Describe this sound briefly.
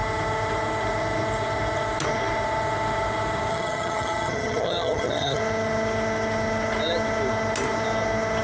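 Cable-pulling capstan winch running steadily with a constant whine as it hauls rope for a cable pull.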